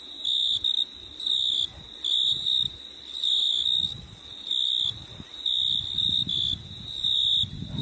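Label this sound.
insect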